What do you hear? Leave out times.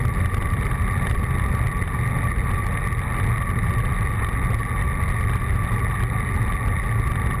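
Wind rumble and road noise on the microphone of a bike-mounted action camera moving at riding speed, with a steady faint whine over it.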